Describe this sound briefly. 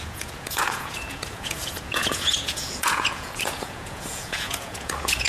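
Pickleball rally.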